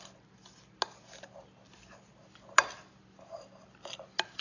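Metal spoon stirring stiff scone dough in a glass mixing bowl, scraping along the bottom, with sharp clinks of the spoon against the glass. The loudest clink comes about two and a half seconds in, and a quick run of clinks comes near the end.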